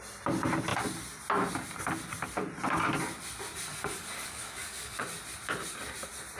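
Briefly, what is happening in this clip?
Screwdriver turning screws and scraping on the plastic housing of a washing machine's water inlet valve. Scattered clicks and rubbing.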